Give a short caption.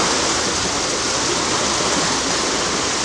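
Water rushing and churning into a canal lock chamber as it fills: a steady rush of turbulent water around the boat.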